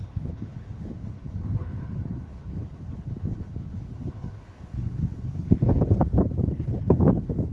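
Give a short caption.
Wind buffeting a handheld phone's microphone in irregular gusts over the steady sound of city street traffic.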